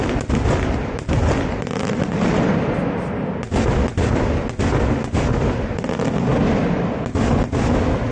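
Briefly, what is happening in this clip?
Daytime aerial fireworks.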